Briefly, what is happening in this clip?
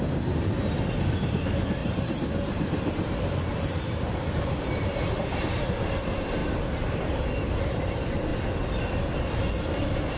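Freight cars of a CSX double-stack intermodal train rolling past: steady wheel-on-rail noise with clatter from the cars and a thin high wheel squeal running through it.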